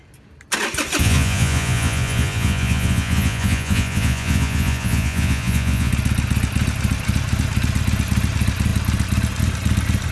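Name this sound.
motorcycle engine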